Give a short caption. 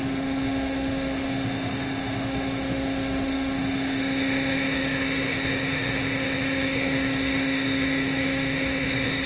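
Doosan DCM 2740 CNC bridge mill running with a steady hum.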